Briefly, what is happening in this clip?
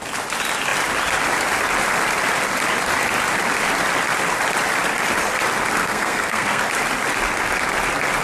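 Audience applauding.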